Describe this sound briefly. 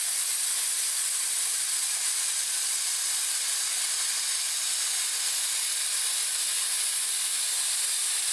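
Plasma cutting torch on a CNC table cutting metal, giving a loud, steady hiss of arc and compressed air.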